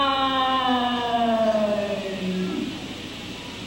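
A recorded vocalist holding one long sung note that slides slowly down in pitch and fades out about three seconds in.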